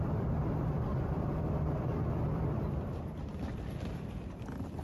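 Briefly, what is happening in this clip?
Airliner cabin noise: a steady low hum with the rush of air.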